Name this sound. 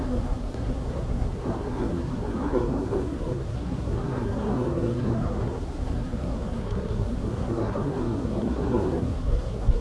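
fishing reel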